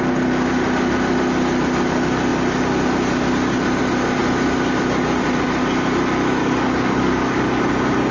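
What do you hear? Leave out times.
Small engine of a forestry monorail carrier running steadily as the carrier moves along its steel rail, a constant drone with no change in loudness.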